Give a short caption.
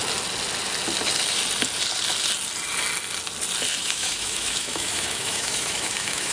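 Food sizzling and frying in a pan, a steady crackling hiss with a few light clicks.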